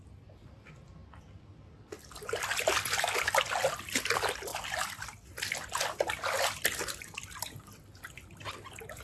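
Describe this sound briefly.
Hands splashing and swishing in a basin of water, washing plastic toys.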